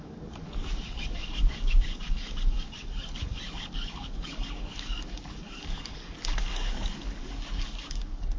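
Baitcasting reel being cranked, a whir with many small clicks, over a deep rumble of wind and handling on the microphone that starts about half a second in.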